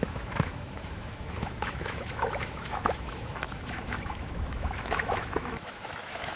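Shallow muddy pond water splashing and sloshing in short, irregular bursts as people wade in and reach into it by hand after crabs.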